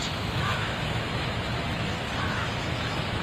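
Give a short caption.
Low, steady outdoor background noise with a few faint bird chirps here and there.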